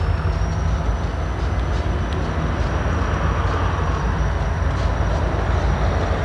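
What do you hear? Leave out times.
Diesel locomotives running and moving.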